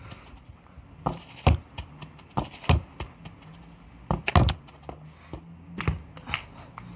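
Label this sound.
football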